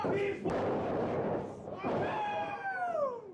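A wrestler slammed down onto the ring canvas with one sharp thud about half a second in, amid crowd shouting. Later a single long shout falls steadily in pitch.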